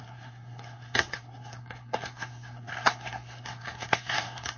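Cardboard cookie box being opened by hand: a string of irregular sharp clicks and crackles of card tearing and the end flap being pried open, starting about a second in.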